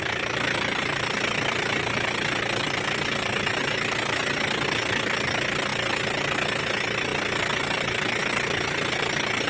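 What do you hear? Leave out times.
Outrigger fishing boat's engine running steadily under way, over a rush of wind and water.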